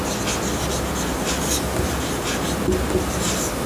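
Marker pen writing on a whiteboard: faint strokes of the tip across the board, with one short tap about three seconds in.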